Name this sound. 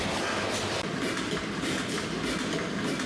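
stationary engine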